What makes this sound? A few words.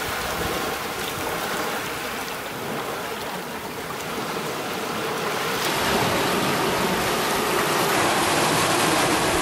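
waves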